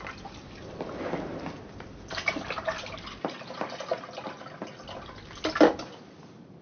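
Dishes being washed by hand at a kitchen sink: faint dripping and splashing water with light clinks of crockery, a sharper clink about six seconds in, then near silence.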